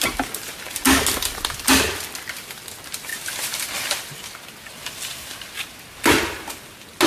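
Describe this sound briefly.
A large knife chopping into a standing green bamboo culm.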